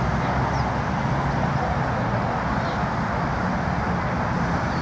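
Steady outdoor background noise, mostly a low rumble, with a few faint short high chirps.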